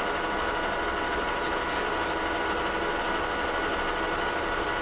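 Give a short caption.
Old metal lathe spinning a drilled motorcycle brake disc.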